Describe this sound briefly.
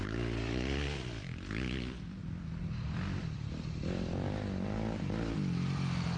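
Dirt bike engines revving on and off the throttle, pitch climbing and dropping over and over, with several bikes running at once.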